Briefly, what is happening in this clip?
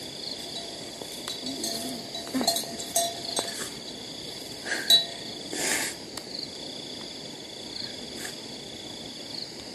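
Insects trilling steadily at a high pitch.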